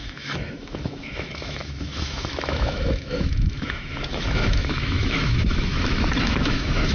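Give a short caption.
Transition Patrol mountain bike rolling down a dirt trail: tyres crunching over loose dirt and stones, with the bike rattling and clicking over the bumps.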